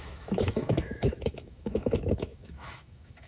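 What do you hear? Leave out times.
Light clicks and knocks from hands handling a wiring harness and its plastic connectors, as the wires are routed around the front shock.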